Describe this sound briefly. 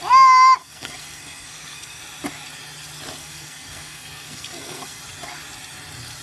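Water running steadily from a tap.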